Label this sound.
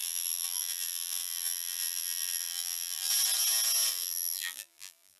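scroll saw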